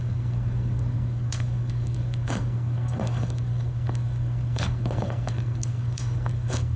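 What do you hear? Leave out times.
Clear glitter slime with pearl beads being poked and pressed by fingers: irregular sticky pops and crackles as it clings to and pulls away from the fingers and the table, over a low steady hum.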